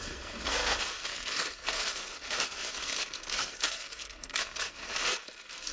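Clothing rustling and crinkling close to the microphone, with scratchy handling noise as the handheld camera is jostled, while clothes are changed in a car. The scratching goes on unevenly throughout, with no rhythm.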